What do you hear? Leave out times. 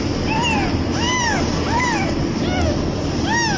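Ten-day-old kittens mewing.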